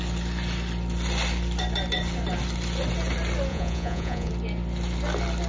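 Wire whisk stirring a thick batter in a glass bowl with light clinks of metal on glass, then a sharp clink about one and a half seconds in as the whisk is knocked against the bowl's rim. A steady low hum sits underneath.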